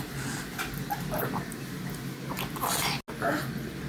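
A toddler breathing close to the microphone: a few short, noisy breaths, the loudest a little under three seconds in, with the sound dropping out for a split second just after it.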